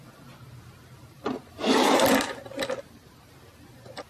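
Several clear plastic fountain pens gathered up and slid across a wooden tabletop: a light knock about one and a half seconds in, then a half-second rubbing scrape, then a single click.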